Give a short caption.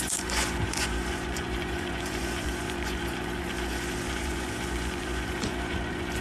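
Green slime mixed with instant snow being squeezed, stretched and pressed by hand, giving scattered sharp pops and a sizzly crackle.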